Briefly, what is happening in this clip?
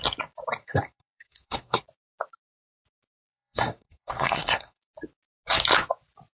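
Foil wrapper of a trading-card hobby pack crinkling and tearing as it is opened by hand, in irregular crisp rustles.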